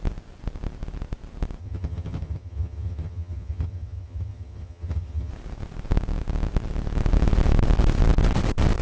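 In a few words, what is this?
crowd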